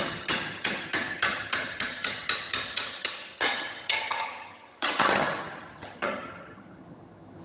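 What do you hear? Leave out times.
Hand hammer striking a punch to drive the old handle and its sheet-metal wedge out of a cross peen hammer head clamped in a vise.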